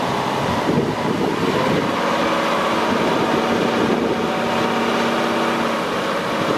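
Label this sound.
tractor engine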